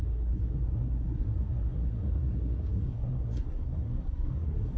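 Mercedes-Benz truck heard from inside the cab while driving: a steady, loud low rumble of engine and road noise.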